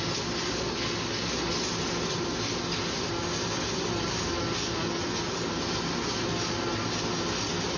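Electric welding arc crackling steadily on a steel truck part, with a steady low hum underneath.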